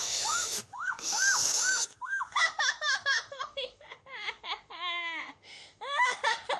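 A girl laughing hard: breathy, gasping laughs at first, then quick runs of short ha-ha bursts that go on to the end.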